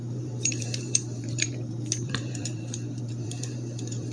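Light metallic clicks and ticks as a steel puller jaw, its bolt and nut are handled and the nut is threaded on by hand: a few scattered sharp ticks, mostly in the first half, over a steady low hum.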